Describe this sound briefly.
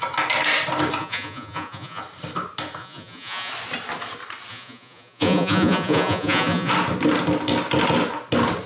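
Metal clinking, tapping and scraping of hand tools on bathtub drain and overflow fittings, in three bouts with short pauses between.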